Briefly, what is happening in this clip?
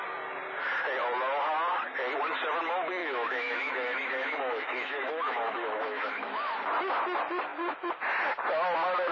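Voices coming over a CB radio receiving channel 28 skip: garbled, narrow-sounding radio speech that the listener can barely make out, with voices overlapping.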